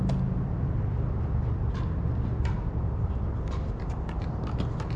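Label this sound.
pickleball paddle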